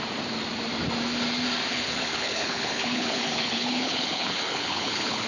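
Seibu 40000 series electric train moving slowly at a distance during a shunting move: a faint hum that comes and goes under a steady hiss of background noise, with a single click about half a second in.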